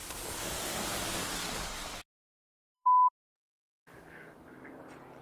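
City street noise with a car driving up, cut off abruptly about two seconds in. After a second of silence comes a single short, loud, high-pitched beep like a test tone, then silence again, and near the end a steady humming street ambience returns.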